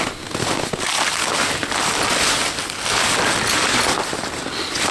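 Irregular crackling and crunching of a person moving about on packed, frozen snow, with rustling, in uneven swells.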